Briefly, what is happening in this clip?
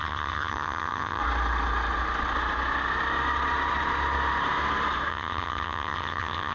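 Go-kart engine heard from the driver's seat, running hard through a lap. Its pitch rises on the straights and drops into the corners, over a low rumble.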